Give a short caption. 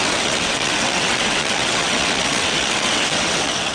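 Tohoku Shinkansen bullet train running past the platform at speed.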